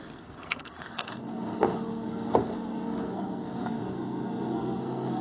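Boat engine running at a steady pitch, setting in about one and a half seconds in, with two light knocks shortly after.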